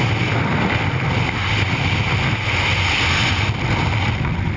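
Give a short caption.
Steady loud wind noise rushing over a skydiver's camera microphone in freefall, after exiting the aircraft.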